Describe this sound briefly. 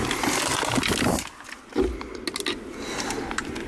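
Scattered light clicks and knocks with rustling, the sound of someone moving about and handling things around a truck's cab.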